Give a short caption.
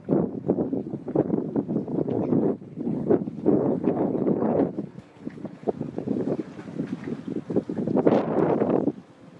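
Wind buffeting the microphone in uneven gusts that rise and fall.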